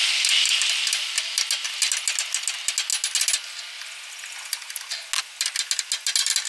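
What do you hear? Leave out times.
Socket ratchet clicking in quick runs as the cylinder-head bolts of a Briggs & Stratton flathead engine are loosened.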